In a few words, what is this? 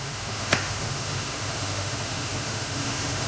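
hum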